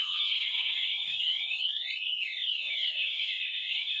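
Red wall-mounted fire alarm sounder sounding a siren tone that sweeps up and down, with overlapping sweeps peaking about every three seconds. It signals a fire alarm set off by the linear heat cable's test section being heated by the tester.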